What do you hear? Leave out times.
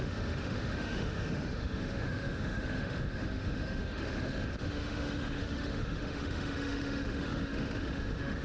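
Modenas Ninja 250's parallel-twin engine running at steady highway cruising speed under heavy wind rush on the microphone.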